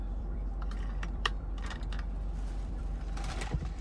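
Water bottle being handled after a drink: a few light clicks about a second in, one sharp click about one and a half seconds in, then soft rustles, over a steady low hum.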